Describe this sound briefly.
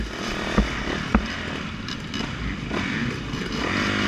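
Dirt bike engines running at low revs with short throttle blips, the loudest being the rider's own 2015 Yamaha YZ450F four-stroke single, with other dirt bikes running close by. Many sharp knocks and clatter mixed in.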